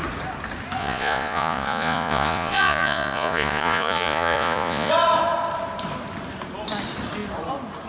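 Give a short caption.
A basketball being dribbled on a hardwood gym floor amid steady talk from spectators and players.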